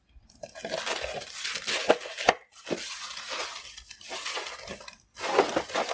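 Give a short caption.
Crisp baked honey stick biscuits clattering against each other and the clear plastic box as they are tipped in: dry, irregular clicking and rattling in bouts separated by short pauses.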